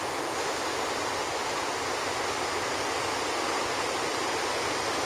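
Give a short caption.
Ocean surf breaking and washing up over the sand, a steady rush of water with no let-up.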